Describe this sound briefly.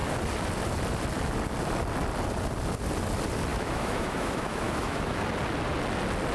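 Multirotor drone's propellers and motors heard from on board the drone: a loud, steady whir mixed with the rush of prop wash and wind on the microphone.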